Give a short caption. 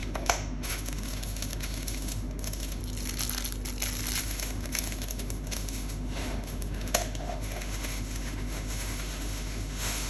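Bubble wrap and plastic packaging crinkling and rustling as a keyboard is unwrapped by hand, with a few sharp knocks along the way. A steady low hum lies underneath.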